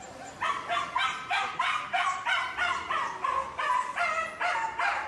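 A dog barking in a quick run of about fifteen short barks, roughly three a second, starting about half a second in and stopping near the end.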